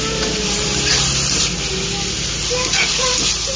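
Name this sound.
frying food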